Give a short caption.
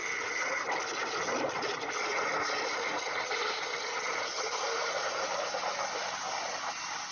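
Water churning and bubbling around a submerged Hubsan H501S X4 quadcopter with its brushless motors running, over a steady high whine.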